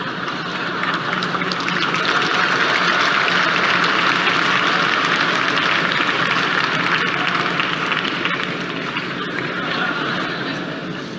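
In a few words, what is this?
audience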